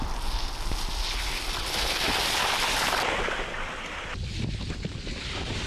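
Wind rushing over the action-camera microphone, with the tyres of small 16-inch kids' bikes running fast over a wet, muddy dirt trail. The noise is loud and even, and it changes abruptly twice: a little past halfway and again soon after.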